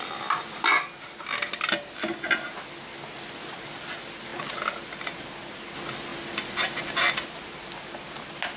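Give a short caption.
Wire whisk beating eggs and sugar in a glass mixing bowl, heard as short spells of clinking and rattling against the glass.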